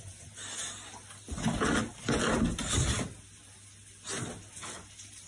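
Bulldog sniffing and snuffling with its nose down at a cut lemon: a run of short, loud sniffs about one and a half to two and a half seconds in, another about four seconds in, and softer ones toward the end.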